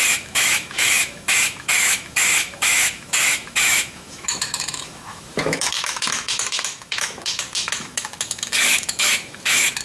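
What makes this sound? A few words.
sandpaper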